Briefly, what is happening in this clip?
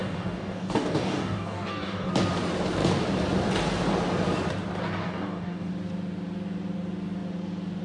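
Cat excavator tearing apart an airliner's metal fuselage: the engine drones steadily under several bouts of crunching, tearing metal.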